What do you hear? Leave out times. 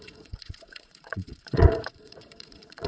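Water sloshing and gurgling, heard muffled through an underwater camera housing.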